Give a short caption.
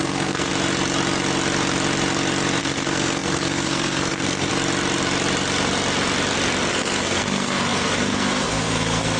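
Caterpillar D2 crawler tractor engine running steadily.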